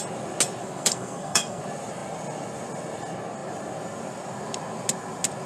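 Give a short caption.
Blacksmith's hammer striking steel tongs on an anvil while forging, in bursts of rapid blows with a short ring after each and pauses between bursts. A steady rushing noise runs underneath.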